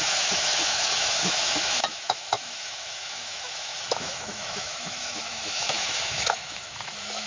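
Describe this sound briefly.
Bamboo shoots sizzling in a metal pot over a wood fire while a steel ladle stirs them, clicking and scraping against the pot.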